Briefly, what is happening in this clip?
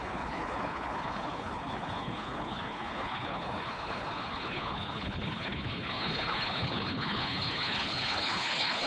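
Air India Boeing 787-8's GEnx jet engines on final approach, passing low overhead.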